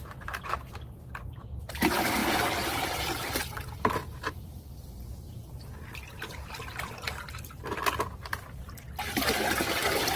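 Water running into a bucket in two spells of about two seconds each, filling it to dilute horticultural molasses, with a few small knocks in between.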